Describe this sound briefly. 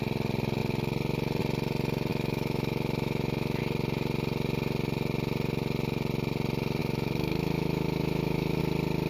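Small engine running steadily, most likely a pump engine drawing water out of the pond through its hose.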